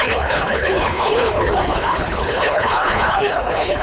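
Several people chatting at once, overlapping voices with no clear words, over a steady low rumble.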